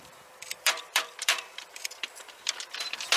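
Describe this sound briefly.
Sharp, irregular knocks, about ten of them, as a hand-held object strikes the bamboo slats and wooden frame of a bamboo train (norry) platform.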